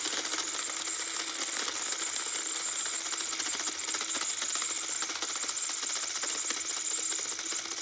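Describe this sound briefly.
Rival electric ice shaver running steadily, its motor whirring while the blade shaves ordinary ice cubes with a dense, rattling grind.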